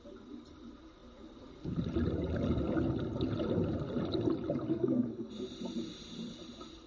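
Muffled churning of water in a swimming pool, heard with the microphone under water: a low, noisy swell starts suddenly about two seconds in and fades over the last two seconds.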